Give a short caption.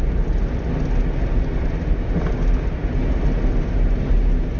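1-ton truck cruising at steady speed on an expressway: continuous engine and tyre-on-road rumble, even throughout.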